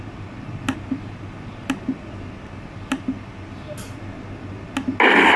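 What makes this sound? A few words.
computer playback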